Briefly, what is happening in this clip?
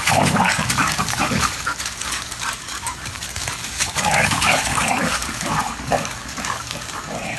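Two dogs play-fighting, with bouts of growls and yelps mixed with rustling, coming in three spells.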